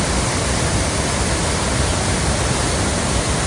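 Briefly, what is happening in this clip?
Floodwater pouring over a river waterfall, a loud, steady rushing that does not let up, swollen and churning from storm runoff.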